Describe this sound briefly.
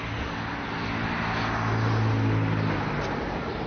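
A motor vehicle passes close by.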